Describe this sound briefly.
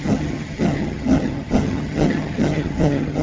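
Pt47 steam locomotive pulling away.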